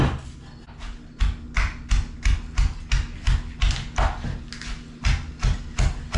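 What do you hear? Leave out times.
Cleaver chopping raw rabbit meat on a wooden chopping board, mixed with a pestle pounding in a mortar. Scattered heavy chops come first.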